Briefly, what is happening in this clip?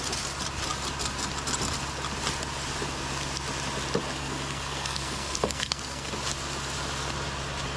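Stihl MS 462 chainsaw making a test cut in wood at full throttle, its pitch wavering under load.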